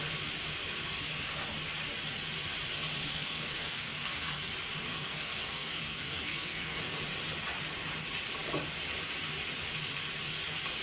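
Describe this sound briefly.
Potatoes frying in oil with garlic and onion in a pan: a steady sizzle with a few faint clicks as the pieces are handled.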